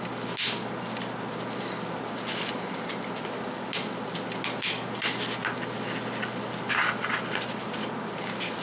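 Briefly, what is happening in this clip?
Plastic cover pieces of a MakerBot Smart Extruder being handled and snapped onto its housing: several sharp plastic clicks scattered through.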